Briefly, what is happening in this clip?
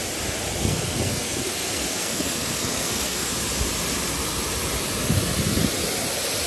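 Steady, loud rushing noise, with a few brief low thumps.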